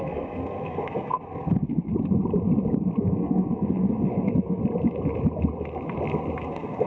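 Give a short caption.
Underwater sound of a scuba diver's regulator breathing.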